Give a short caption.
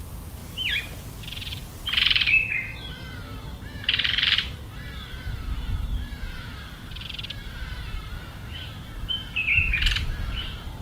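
Small birds chirping and calling in short repeated notes, a few of them louder, with a handful of sharp clicks as birds peck seed on the stone feeding table.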